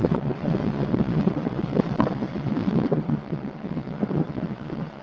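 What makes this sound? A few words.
wind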